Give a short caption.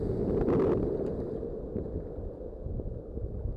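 Ocean surf washing and rushing around a camera held down at water level, with wind buffeting the microphone. The water sounds dull and muffled.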